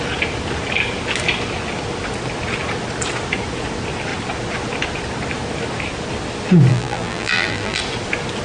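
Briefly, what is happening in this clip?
Close-miked chewing of a soft almond-flour taco of grouper fish: quiet, with scattered wet mouth clicks and smacks.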